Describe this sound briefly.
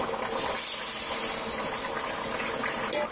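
Fish curry bubbling and sizzling in a metal karahi over a wood fire as fried fish pieces are added from a steel bowl.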